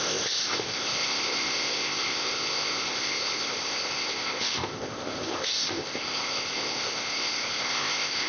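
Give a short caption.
Automatic linear capping machine for spray-pump bottles running: a steady motor and conveyor hum.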